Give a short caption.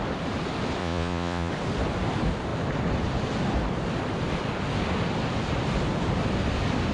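Big-volume river whitewater rushing and splashing around a kayak close to the microphone, with wind buffeting the mic.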